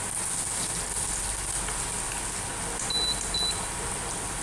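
Induction cooktop's control panel beeping twice, short high-pitched beeps about three seconds in, over the faint sizzle of corned beef and green beans frying in the pan and a few scrapes of the stirring spoon.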